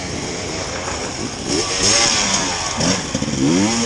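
Enduro dirt-bike engines revving on a hill climb, the pitch rising and falling several times, louder from about two seconds in.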